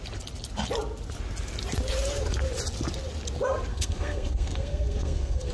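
Small dog whining in a series of short, wavering cries, over a low outdoor rumble.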